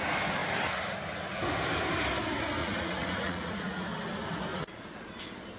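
Loud jet airliner engines running as the aircraft pass close by, cut together from several shots: the sound changes abruptly about one and a half seconds in and again near the end, where it drops to a quieter, more distant engine whine.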